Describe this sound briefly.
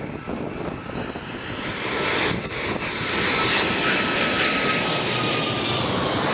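Qantas Boeing 747-400's four Rolls-Royce RB211 turbofans on final approach, passing low overhead.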